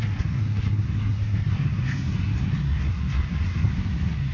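Fiat 640 tractor's diesel engine idling steadily, with a low, even pulsing hum. A few faint clicks sound over it near the start and about one and a half seconds in.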